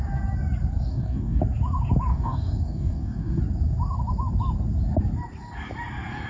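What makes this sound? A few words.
rooster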